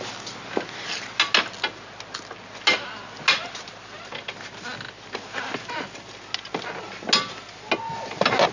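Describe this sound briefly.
Scattered sharp clicks and knocks at irregular intervals over a low steady background.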